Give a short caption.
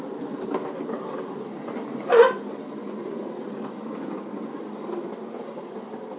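Hard plastic wheels of a child's ride-on swivel car rolling across a concrete floor, a steady rumble.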